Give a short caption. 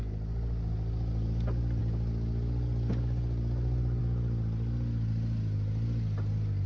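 Pickup truck engine running steadily at low speed on a rough dirt road, with a few sharp knocks and rattles as it goes over bumps.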